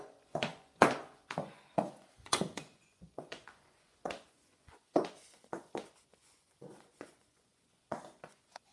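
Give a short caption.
Footsteps of heeled leather ankle boots on a wooden parquet floor.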